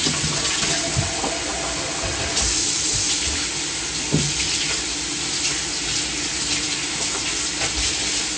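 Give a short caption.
Kitchen tap running into a steel sink with a steady rush while things are washed under it.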